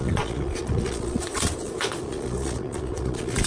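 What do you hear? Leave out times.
Paper banknotes being handled and slipped into a clear plastic binder pocket: soft rustling and crinkling of paper and plastic.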